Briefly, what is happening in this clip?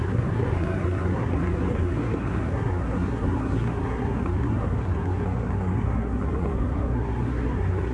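Fiat tractor's diesel engine running steadily at a constant speed, a continuous low hum.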